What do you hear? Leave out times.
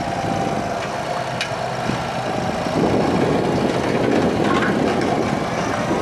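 Fendt 720 Vario tractor's six-cylinder diesel engine running, with a steady high whine over it, as the tractor turns with a four-furrow reversible plough.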